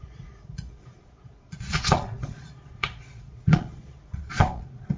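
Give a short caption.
Knife chopping potatoes.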